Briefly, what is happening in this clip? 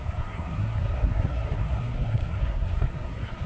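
Low, uneven rumble on a handheld GoPro's microphone while walking, with a faint steady high whine and a few light ticks.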